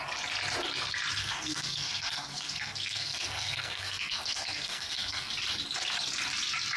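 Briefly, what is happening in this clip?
Besan-battered surmai fish deep-frying in hot oil in an iron karahi.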